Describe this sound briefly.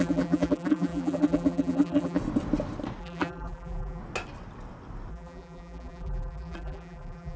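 Drip coffee maker gurgling and sputtering as it brews.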